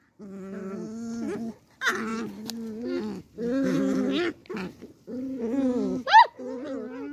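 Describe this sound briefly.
Beagle puppies play-fighting, growling and grumbling almost without pause in short bouts.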